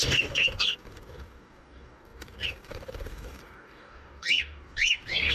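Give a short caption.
Budgerigars chirping and chattering.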